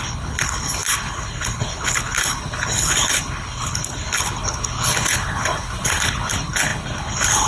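Layers of a stickerless 3x3 speed cube clicking as they are turned quickly by hand: an irregular run of sharp clicks, the loudest about a second in.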